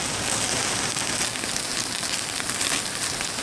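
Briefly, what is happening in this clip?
Well-marbled beef sizzling on a grill: a steady sizzle with scattered sharp pops as the fat crackles.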